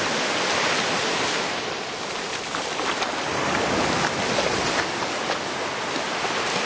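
Surf washing onto a beach, a steady rushing hiss that eases a little about one and a half seconds in and then builds again.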